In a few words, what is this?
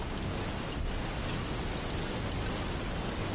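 background noise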